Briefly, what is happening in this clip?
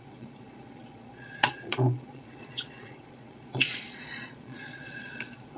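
Metal spoon clinking and scraping in a ceramic bowl of meatball noodle soup: a few separate light clicks.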